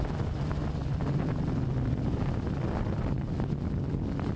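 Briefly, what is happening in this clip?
Drone's electric motors and propellers humming at a steady pitch, heard from on board over wind rushing across the microphone.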